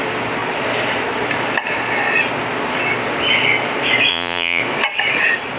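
Knife sawing through a cooked ribeye steak on a ceramic plate, the blade and fork clicking against the plate a few times, over a steady background hiss.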